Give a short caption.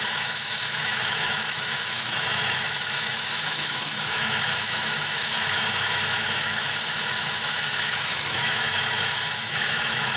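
Wood lathe running while a hand chisel cuts into a spinning wooden blank: a steady scraping hiss of the cut over the lathe's running noise, swelling and easing as the tool is worked.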